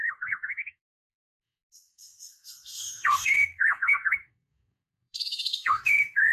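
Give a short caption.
White-rumped shama singing: loud, varied phrases of clear whistles, trills and rapid chattering notes, delivered in bouts separated by short pauses.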